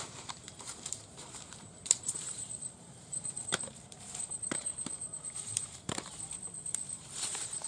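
Leaves and vines rustling and stems snapping as gourds are picked by hand and dropped into a bamboo basket, with a handful of sharp cracks and footsteps in the undergrowth. A thin high-pitched tone comes and goes in the background.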